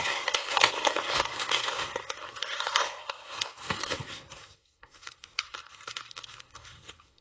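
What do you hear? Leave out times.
Plastic bags and cardboard packaging crinkling, rustling and tearing as new motorcycle parts are unwrapped, in irregular spells.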